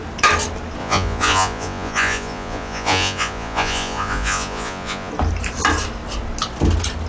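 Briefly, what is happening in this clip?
A metal spoon clicking and scraping against a plastic takeout tray in short, irregular strokes as food is scooped up, with close chewing sounds in between.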